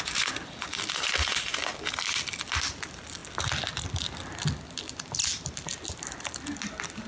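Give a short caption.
Gold glitter slime stretched thin and pinched between fingertips, making irregular crackling and popping clicks in clusters, with short quieter pauses.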